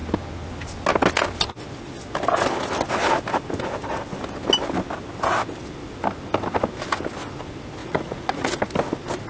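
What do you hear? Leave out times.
Hands handling a flat-screen TV and its parts during reassembly: irregular light clicks, knocks and scrapes of plastic and metal.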